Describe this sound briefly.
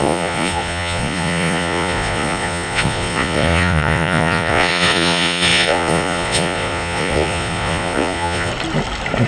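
Scuba regulator breathing heard underwater.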